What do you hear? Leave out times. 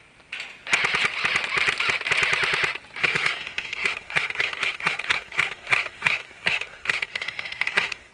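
Airsoft guns firing.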